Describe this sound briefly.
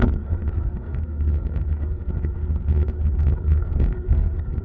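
Wind rumbling on the microphone of a bicycle-mounted camera at riding speed, with road noise and frequent short knocks and rattles from bumps in the pavement.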